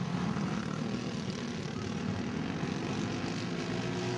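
Racing go-karts' single-cylinder four-stroke Briggs & Stratton Animal engines running hard at race speed as two karts pass close by, a loud, steady engine noise.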